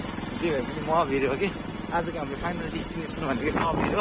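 People talking over a motorcycle engine running steadily at low speed on a rough dirt track.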